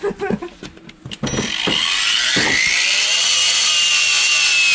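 Cordless power tool starting up about one and a half seconds in, its motor whine rising in pitch and then running steadily. Right afterwards it won't do the job and its battery needs charging.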